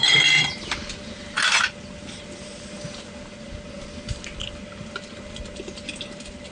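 Metal ladle clinking and scraping in a large cauldron of hot tomato-pepper menemen as it is ladled into glass jars, with small scattered clinks. About half a second in there is a short loud call, and a hissing shush about a second after it.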